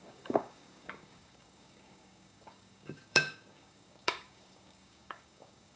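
A spoon knocking and clinking against a small pot as cooked rice is scooped out onto a plate: about half a dozen light separate clinks. The loudest comes about three seconds in and rings briefly.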